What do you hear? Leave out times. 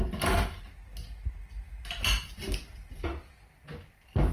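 A metal grinding disc and its bolted clamp plate being taken apart on a wooden table after the glue under the new emery papers has set.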